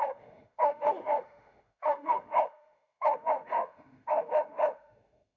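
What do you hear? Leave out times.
A Russo-European Laika hunting dog barking in quick bursts of three or four sharp barks, with short pauses between, while baying at a raccoon dog.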